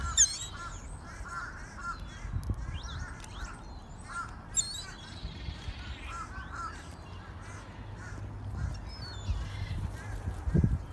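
A flock of gulls calling: many short, repeated calls that overlap one another, with some sharper, higher calls mixed in. There are low bumps near the start and again about ten and a half seconds in.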